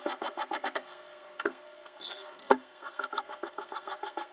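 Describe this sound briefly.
A sharpening stone rubbed by hand in fast, even strokes, making a rasping scrape.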